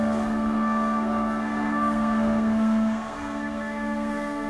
Soundscapes > Indoors
Space Drone Reverbereting - Biennale Exhibition Venice 2025
The sound of a violin transformed into a reverbereting drone Sound recorded while visiting Biennale Exhibition in Venice in 2025 Audio Recorder: Zoom H1essential
reverb, museum, exhibition